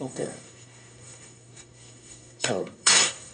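A brief, sharp clatter of something hard knocked or set down on the tabletop about two and a half seconds in, over a steady low hum.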